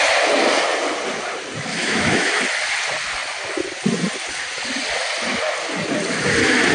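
Small lake waves washing onto a beach, the hiss of the water rising and falling every few seconds.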